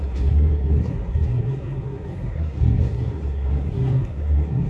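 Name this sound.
clothing handling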